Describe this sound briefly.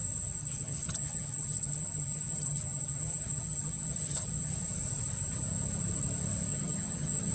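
A steady, high-pitched insect drone, like crickets or cicadas, over a constant low rumble, with a few faint clicks.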